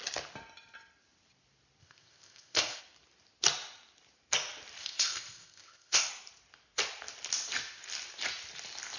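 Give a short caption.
Hands kneading and squeezing glossy slime mixed with foam beads and tinsel.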